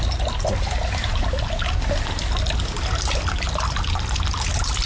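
Water trickling steadily from the spout into a stone shrine purification basin, with small splashes as water is poured from a metal ladle over hands.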